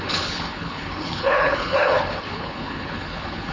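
A dog barking twice in quick succession, a little under one and a half seconds in, over a steady low background rumble.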